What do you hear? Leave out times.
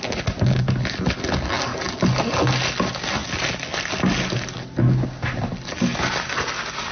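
Clear plastic shrink wrap being torn and peeled off a cardboard box and crumpled in the hand, crinkling with many sharp crackles.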